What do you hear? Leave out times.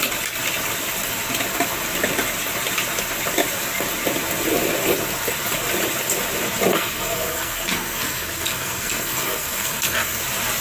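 Wire whisk clicking and scraping against a glass bowl as eggs and grated Parmesan are beaten.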